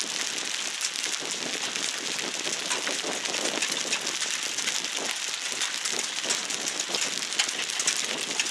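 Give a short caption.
Steady rain falling, heard as an even hiss.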